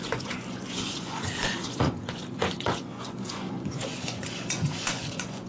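A paddle stirring mayonnaise-dressed macaroni salad in a stainless steel mixing bowl: quiet mixing with scattered light taps and scrapes of the paddle against the bowl.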